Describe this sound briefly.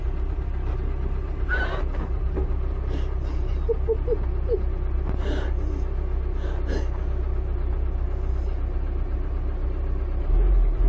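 Wheel loader's diesel engine running steadily while the machine sits tipped forward on its bucket, with a few faint knocks.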